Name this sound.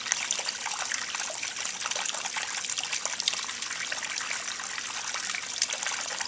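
flowing water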